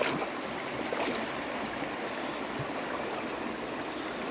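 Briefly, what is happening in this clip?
Shallow river rushing steadily over a stony bed, a constant wash of moving water.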